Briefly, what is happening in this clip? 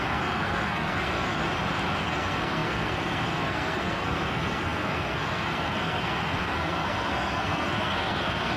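Cessna Citation Latitude business jet's twin Pratt & Whitney Canada PW306D turbofans running steadily at low taxi power: an even rumble with a faint high whine.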